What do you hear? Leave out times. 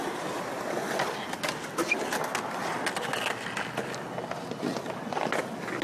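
A child's skateboard rolling over a concrete skatepark.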